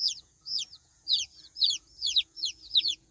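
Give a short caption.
Baby chicks peeping.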